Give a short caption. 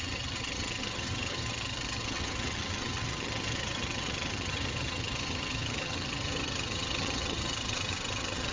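A vehicle engine running steadily, a constant low rumble with no change in speed.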